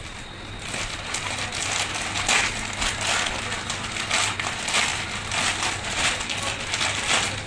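Plastic courier mailer bag crinkling and crackling in irregular bursts as hands pick at and peel its tape seal to open it.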